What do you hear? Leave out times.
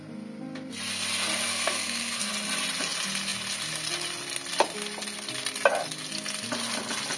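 Potato mixture frying in hot oil in a wok.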